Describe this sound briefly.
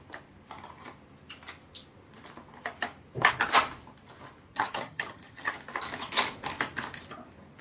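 Irregular clicks, taps and clatters of hard plastic as diamond-painting trays, bead containers and a plastic toolbox tray are handled and set down on a table.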